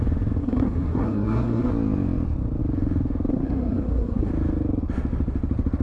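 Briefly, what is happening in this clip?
Motorcycle engine running at a steady, nearly constant speed, with scattered knocks and clatter.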